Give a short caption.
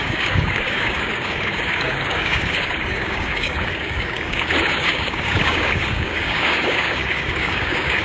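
Steady sound of running, bubbling water, a continuous rushing hiss that swells and eases slightly.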